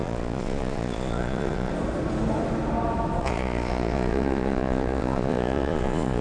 cologne, zülpicher platz, inside the herz jesu church
inside a church, a choir gathering for rehearsal
soundmap nrw - social ambiences and topographic field recordings